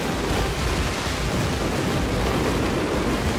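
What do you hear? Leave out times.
Dense fireworks barrage: many shells and rockets going off at once, their bangs and crackle blurring into one steady wash of noise with no single report standing out.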